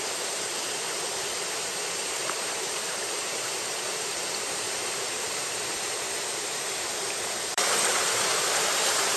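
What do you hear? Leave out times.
Rocky mountain headwater stream flowing: a steady wash of running water.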